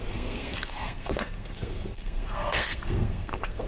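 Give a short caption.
Close-miked eating of soft durian flesh: wet, sticky chewing with many small mouth and lip clicks, and a few louder short smacks spread through.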